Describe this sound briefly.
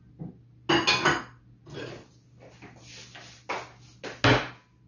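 Scattered knocks and clinks of kitchen utensils and bowls being handled on a table.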